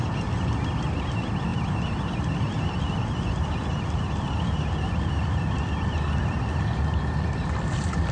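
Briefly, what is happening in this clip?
Steady low outdoor rumble at the water's edge.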